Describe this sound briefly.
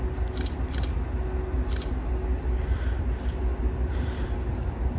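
Train running with a steady low rumble and a faint steady hum.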